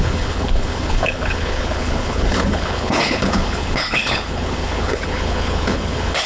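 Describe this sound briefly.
Glass bottles dropped one at a time through the hole of a glass recycling bank, each landing with a crash and clink of glass inside.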